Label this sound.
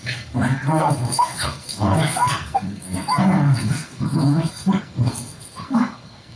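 puppy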